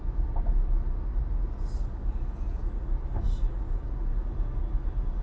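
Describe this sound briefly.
Steady low rumble of a moving car's road and engine noise.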